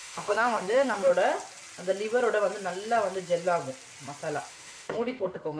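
Chopped onions sizzling as they fry in oil in a nonstick pan, stirred with a wooden spatula as they soften toward brown. The sizzle cuts off suddenly near the end.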